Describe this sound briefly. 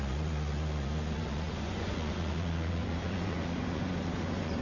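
Scania R580's V8 diesel engine running steadily, heard from inside the cab as a loud low drone whose pitch shifts slightly a few times.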